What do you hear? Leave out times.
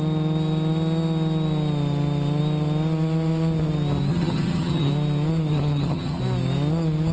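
DJI F450 quadcopter's brushless motors and propellers running, close to the onboard camera: a steady droning whine whose pitch wavers as the throttle changes.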